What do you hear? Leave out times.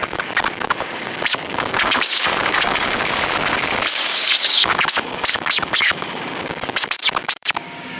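Helicopter cabin noise heard through a phone's microphone.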